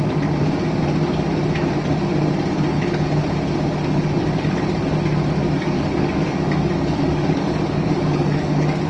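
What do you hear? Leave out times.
Miele W 2597 front-loading washing machine in its intermediate spin: the motor and drum run steadily at speed, a constant low hum with a steady tone.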